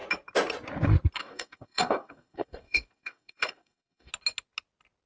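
Irregular metallic clicks and clinks of a steel bracket and its bolts knocking against a Mitsubishi 4D35 diesel engine block as the bracket is fitted and a bolt is threaded in by hand, busiest in the first half and thinning to scattered ticks.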